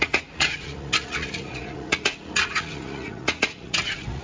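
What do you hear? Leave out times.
Metal spatula scraping and knocking against a steel wok while fried noodles are scooped out onto a plate.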